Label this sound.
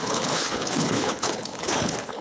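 plastic bag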